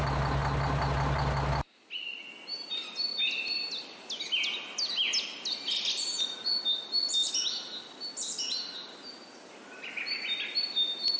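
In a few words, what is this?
birds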